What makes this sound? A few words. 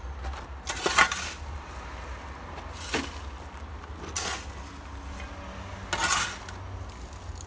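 shovel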